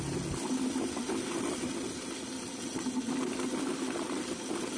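Ocel SDL 160 electric vegetable chopper running steadily while grating turmeric, a steady motor hum with a few faint ticks.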